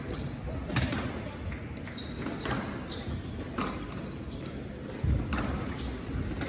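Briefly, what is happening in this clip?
A squash rally.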